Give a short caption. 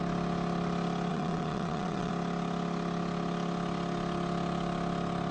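Small Honda outboard motor running at a steady, constant speed, pushing a kayak across the water.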